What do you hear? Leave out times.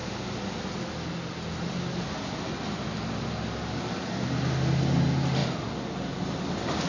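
Cabin noise of a BMC Procity city bus under way.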